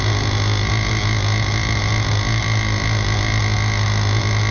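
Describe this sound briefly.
A 4-foot RC speed boat's gasoline two-stroke engine running hard, heard up close from on board.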